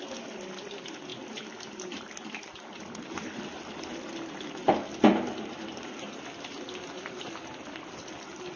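Marinated chicken pieces frying in hot coconut oil: a steady sizzle with small crackling pops. Two sharp knocks come close together about halfway through.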